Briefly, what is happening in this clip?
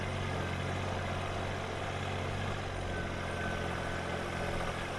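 Small farm tractor's engine running steadily while pulling a four-row planter across a field.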